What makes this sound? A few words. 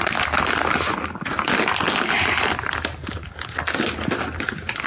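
crinkling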